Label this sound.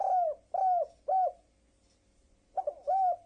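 dove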